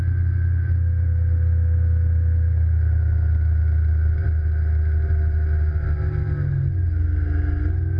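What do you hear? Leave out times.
Evinrude E-TEC 150 HO two-stroke outboard running at speed, over the rush of its wake.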